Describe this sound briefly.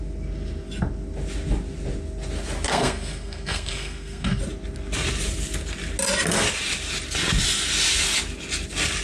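Kitchen clatter: a few sharp knocks of a knife and utensils being handled and set down on a worktop.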